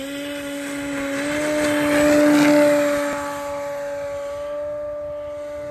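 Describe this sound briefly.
Cobra 850 kV brushless electric motor and propeller of a radio-controlled Pitts Special biplane whining at takeoff power.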